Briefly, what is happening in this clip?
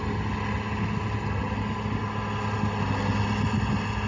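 John Deere 4955 tractor's six-cylinder diesel engine running steadily under load as it pulls an air drill, a low even drone with a few brief thumps.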